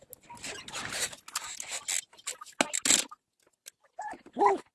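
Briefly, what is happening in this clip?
Plastic packaging rustling and small clicks as ink bottles are picked up and set down.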